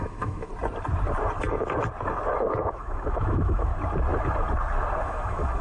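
Muffled underwater sound picked up by a camera in a waterproof housing: a low, uneven rumble of moving water with scattered clicks and knocks, a cluster of them about one and a half seconds in.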